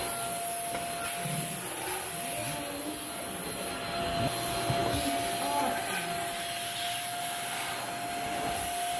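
Corded Shark Pro handheld vacuum running steadily with a high whine, its crevice nozzle rubbing and scraping over the wooden floor of a cabinet and drawer.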